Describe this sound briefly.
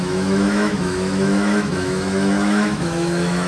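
Kawasaki Z900RS's 948 cc inline-four running on a rolling-road dyno through a Black Widow full exhaust system.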